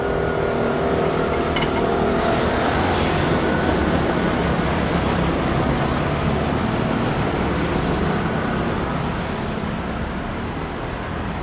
Deyu Rd., Zhongli Dist. - railway level road
In the railway level road, Traffic sound, Train traveling through
Zoom H2n MS+XY
Taoyuan City, Taiwan, 7 February 2017, ~16:00